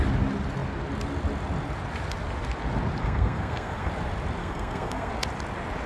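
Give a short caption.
Steady rumble of road traffic from an elevated roadway overhead.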